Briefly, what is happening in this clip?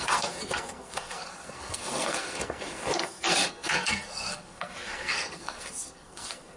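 Yellow push cable of a drain inspection camera being fed by hand off its reel, rubbing and scraping through a cotton-gloved hand, with irregular clicks and scrapes.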